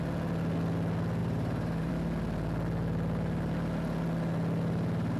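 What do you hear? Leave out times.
Scottish Aviation Twin Pioneer's two Alvis Leonides radial piston engines and propellers running steadily in cruise, heard from inside the cabin as a loud, even drone with a strong low hum.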